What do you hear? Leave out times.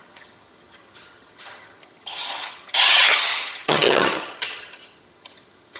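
Cordless drill-driver driving screws into a gel blaster's plastic body, running in a series of short bursts with pauses between as each screw is seated.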